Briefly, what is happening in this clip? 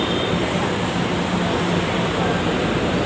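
LRT-1 light-rail train running through an elevated station, heard from on board.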